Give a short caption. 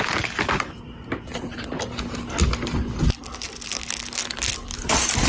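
Crinkling of a plastic treat bag being handled.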